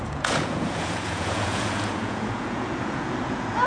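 A person plunging feet-first into a tidal river from a bridge: one sharp splash about half a second in, followed by the rushing churn of the water closing over her for a second or so.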